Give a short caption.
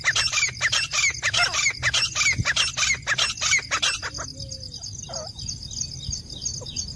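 Grey francolin calling.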